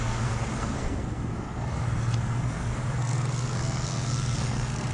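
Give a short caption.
Mercury 150-hp outboard motor running at trolling speed with a steady low drone, over the continuous rush of the boat's churning wake.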